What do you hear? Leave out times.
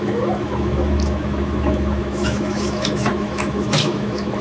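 A young child eating noodles: faint chewing and slurping.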